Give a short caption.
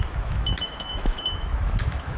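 A small bell on a guide dog's collar jingles on and off as the dog trots ahead. A few short knocks and some low wind rumble on the microphone run underneath.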